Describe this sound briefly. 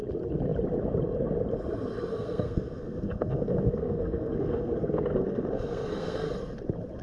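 Muffled water noise and low rumble heard through an underwater camera housing, with scattered knocks and bursts of bubbling.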